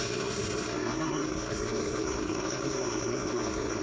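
Power washer running steadily, a constant mechanical hum and drone with no breaks.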